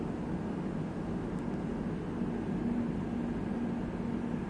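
Steady rushing hum of a Madrid Metro series 2000A train standing at an underground platform, its onboard ventilation and equipment running, with a low hum that wavers in and out.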